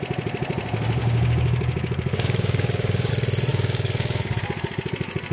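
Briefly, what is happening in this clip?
Mini bike's small engine running as it is ridden.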